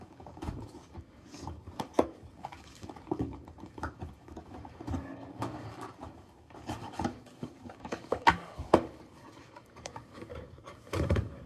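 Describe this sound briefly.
Hands tearing and crinkling the plastic wrap off a cardboard trading-card box and pulling the box open: irregular crackles, rustles and sharp taps.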